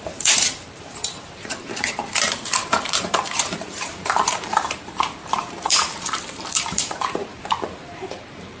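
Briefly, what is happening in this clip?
Golden retrievers making short, soft whines amid scattered clicks and taps.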